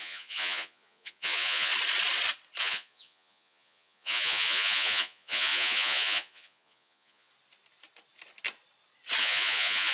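Makita cordless impact driver hammering as it drives an M10 threaded stud into a wooden beam through a 1/4-inch hex stud adapter. It runs in several bursts of about a second each with short pauses between, and the last burst starts near the end.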